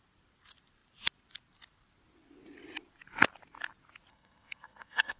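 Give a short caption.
LEGO bricks being handled and pressed together: irregular sharp plastic clicks and rattles.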